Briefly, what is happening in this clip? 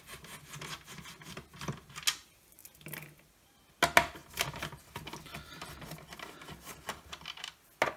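Hand screwdriver backing screws out of the plastic top cover of a Milwaukee M18 compact hand vacuum, with irregular clicks and taps and some scratching and rubbing as the tool, the screws and the plastic housing are handled.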